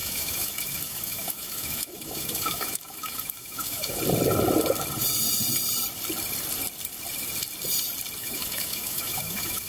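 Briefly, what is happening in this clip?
Scuba diver's breathing heard underwater.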